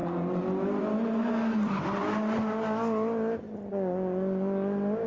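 Rally car engine running hard at high revs, a loud, fairly steady note. It drops out briefly between three and four seconds in, then picks up again.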